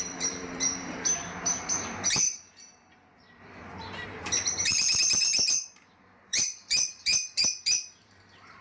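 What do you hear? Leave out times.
Fischer's lovebirds calling: shrill, sharp chirps in quick runs.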